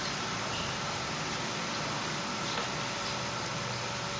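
A steady, low mechanical hum of an engine running at an even speed, unchanging throughout, with a few faint light ticks above it.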